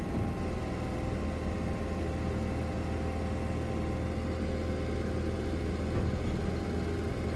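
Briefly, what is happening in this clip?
Bucket truck engine idling steadily while the Altec aerial boom is worked, with a steady whine over the engine hum from the hydraulics driving the boom.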